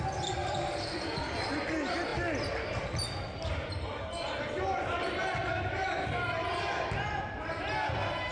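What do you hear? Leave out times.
Basketball bouncing on a hardwood gym floor during play, with players and spectators calling out and the sound echoing round the large gym.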